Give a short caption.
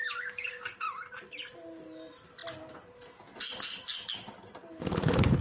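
Caged parrots giving short chirps and calls.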